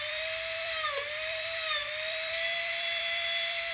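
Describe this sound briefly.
Master Carver flex-shaft rotary carver spinning a small rounded burr at high speed.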